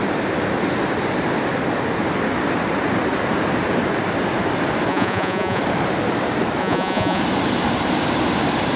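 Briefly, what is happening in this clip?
Steady rush of the Nantahala River's whitewater.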